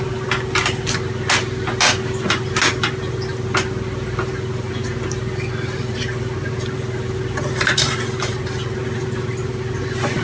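Wooden spoons working fresh butter in a metal colander to press out the buttermilk, with a handful of sharp knocks and clicks, the loudest right at the start. A steady low hum runs underneath.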